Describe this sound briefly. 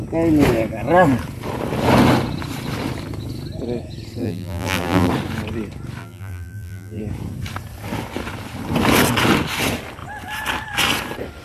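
Pitchfork digging into a pile of chopped silage and tipping it into a woven plastic sack: irregular crunching scrapes with the rustle of the sack, and low murmured voices now and then.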